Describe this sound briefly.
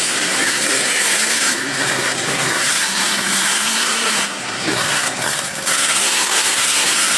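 Lifted four-wheel-drive mud-bog trucks' engines revving hard as they drive through a mud pit, the pitch climbing and falling again several times, with a steady hiss underneath.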